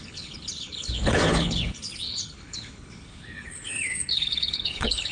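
Small birds chirping and twittering throughout, with a short burst of rustling handling noise about one and a half seconds in and one sharp click near the end, as small plastic parts are moved about and set down on concrete.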